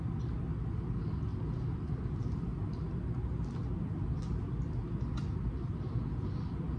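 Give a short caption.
Steady low rumble of background noise at an even level.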